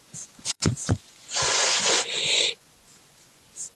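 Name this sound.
phone handling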